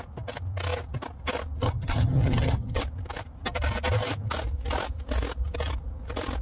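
A long-handled scraper's blade scraping packed dirt and grass off the asphalt along a curb, in quick, irregular repeated strokes, a few per second.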